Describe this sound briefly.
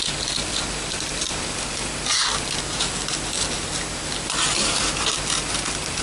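Small scissors snipping through card stock in short, irregular cuts around a stamped flower, faint throughout.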